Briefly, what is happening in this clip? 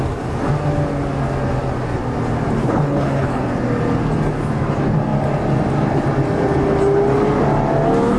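Ferrari F12berlinetta's V12 with an aftermarket Capristo exhaust, heard from inside the cabin, pulling hard through the gears.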